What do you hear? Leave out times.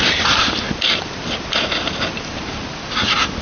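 Paper and cardboard burning in a metal fire drum, crackling irregularly.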